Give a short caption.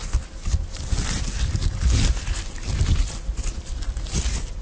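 Orange homemade slime squeezed, kneaded and pulled apart by hand close to a stereo microphone: an irregular run of sticky squelches and small popping clicks.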